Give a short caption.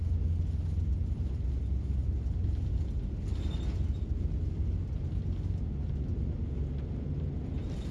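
Cabin noise of a Boeing 787 Dreamliner on takeoff and initial climb.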